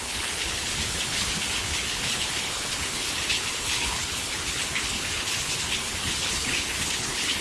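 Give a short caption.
Rain falling steadily: a continuous, even hiss with a low rumble underneath.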